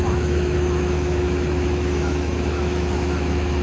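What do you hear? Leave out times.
Aircraft engine running steadily on the airport apron: a constant loud hum over a deep rumble.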